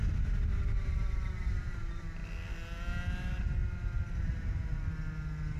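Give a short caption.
IAME two-stroke kart engine racing, heard onboard, its pitch rising and falling over and over as the driver accelerates out of corners and lifts into them.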